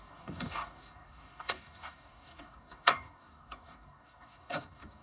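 Hand ratchet and 16 mm socket loosening a bolt: scattered ratchet clicks, the sharpest about two and a half seconds in.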